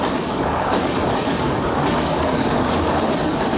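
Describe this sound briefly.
Indian Railways express train of LHB coaches passing close at high speed: a steady loud rush of wheels and air, with a rapid clickety-clack of wheels over the rail joints.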